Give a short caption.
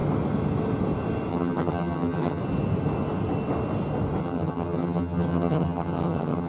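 Siemens Nexas electric multiple-unit trains running at the station.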